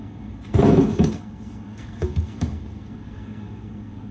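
Handling noise from a cardboard box and wicker baskets on a wooden table: a loud rustling knock about a second in as the box is moved aside, then a few light knocks as a basket is set down.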